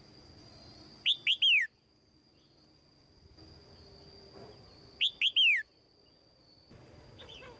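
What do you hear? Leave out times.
Red-whiskered bulbul calls.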